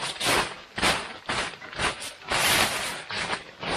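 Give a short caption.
Irregular crunching and rustling of a tent being pitched in snow.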